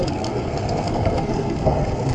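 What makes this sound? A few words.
scuba regulator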